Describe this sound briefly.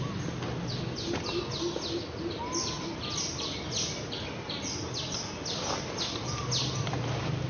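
Outdoor ambience of wild birds chirping.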